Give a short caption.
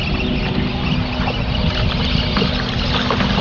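Wind buffeting the microphone and water noise around an open bass boat, over a faint steady hum, with scattered small clicks.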